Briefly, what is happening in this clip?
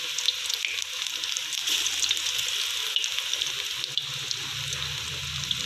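Batter-coated potato slices deep-frying in hot oil in a kadai: a steady sizzle with scattered crackles and pops.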